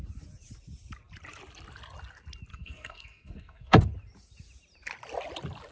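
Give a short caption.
Birds singing with chirps and trills, over scattered knocks and a stretch of rustling or splashing noise.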